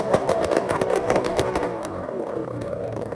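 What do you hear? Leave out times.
Home-built Kawasaki S1 550 two-stroke four-cylinder engine, on open carburettors and open header pipes, running loud on a test run.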